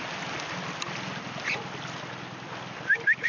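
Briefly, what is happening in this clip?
A dog yelping in quick runs of short, high, rising squeals.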